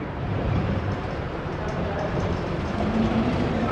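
Vintage tram running along the rails: a steady, mostly low noise of wheels on track.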